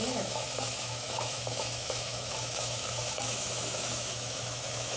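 Chopped vegetables sizzling in an enamelled pot while a wooden spoon stirs them, with a few light taps of the spoon against the pot. A steady low hum runs underneath.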